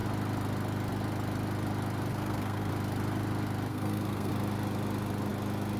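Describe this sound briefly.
Yard Machines push mower's small single-cylinder engine running steadily at a constant speed just after being pull-started. It is running the way it should after its carburetor was cleaned and refitted. The tone shifts abruptly a few times.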